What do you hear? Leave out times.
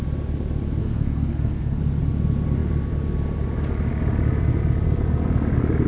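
Electric motor and propeller of a 3D-printed scale RC plane in flight.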